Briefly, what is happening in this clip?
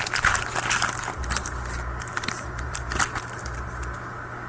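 Trading-card pack wrapper crinkling and tearing as it is ripped open by hand.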